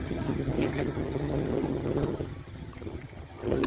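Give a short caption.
Wind buffeting the microphone with an uneven low rumble, under faint distant shouts from players on the pitch.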